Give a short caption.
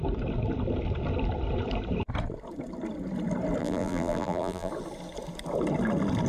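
Underwater camera sound of a scuba diver breathing.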